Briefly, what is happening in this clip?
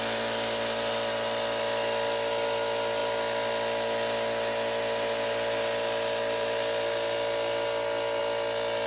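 Air compressor running steadily, driving a drywall texture hopper gun that sprays texture with a constant air hiss.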